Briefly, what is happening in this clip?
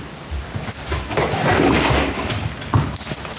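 Light metallic jingling in short bursts from the small metal ring on a pompom cat toy as it is shaken and batted, with scuffling and knocks of a cat scrambling in a cardboard box.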